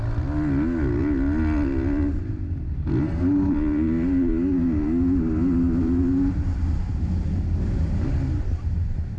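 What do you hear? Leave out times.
KTM 450 four-stroke motocross bike ridden hard, its engine revving up and down continuously as the throttle is opened and shut, with several brief drops where the throttle is chopped.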